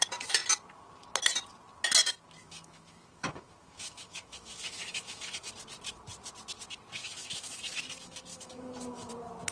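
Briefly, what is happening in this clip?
Thin sheets of ready-made phyllo (yufka) rustling and crackling as they are handled and laid on the counter, with the soft swishing of a silicone pastry brush spreading melted butter over them.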